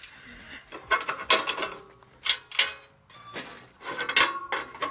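Aluminium trailer loading ramps being lifted upright and set in place: a series of metal clanks and rattles, some ringing briefly.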